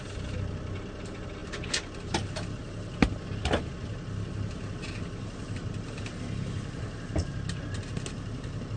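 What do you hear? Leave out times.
Sailboat's inboard engine running steadily at low speed, a low rumble, with scattered knocks and clicks on deck.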